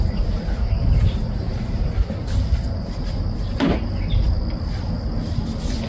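Paint roller being worked over a concrete floor with terrazzo-effect floor paint, a steady rough low rumble, with one sharp knock about three and a half seconds in. A faint steady high whine sits in the background.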